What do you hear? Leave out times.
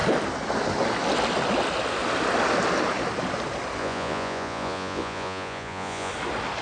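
Small sea waves washing up on a sandy beach, in a steady hiss with irregular surges.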